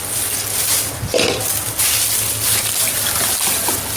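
Alcohol being poured into a basin of freshly thickened homemade soap while it is stirred, a soft wet sloshing and squishing of the lumpy paste. There is a sharp knock about a second in.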